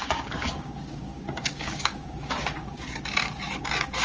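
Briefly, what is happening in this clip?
Scissors cutting through adhesive vinyl on its paper backing.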